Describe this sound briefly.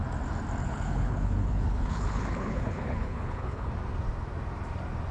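Road traffic going by, a steady rumble of passing cars.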